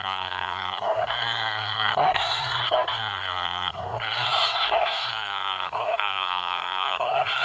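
Kingfisher nestlings begging: a continuous harsh rasping call, broken by short pauses about once a second, with a brief lower note at each break.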